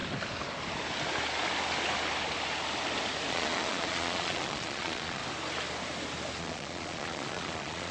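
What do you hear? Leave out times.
Wind buffeting the microphone over the rush of sea water around a sailboat moving under sail, a steady loud noise with no engine running.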